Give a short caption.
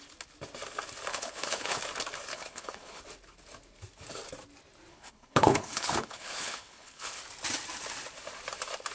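Bubble wrap and paper packaging crinkling and rustling as parts are unwrapped by hand.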